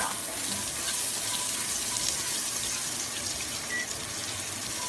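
Green beans frying in oil in a cast-iron skillet: a steady sizzle. There is one short knock of the stirring utensil right at the start.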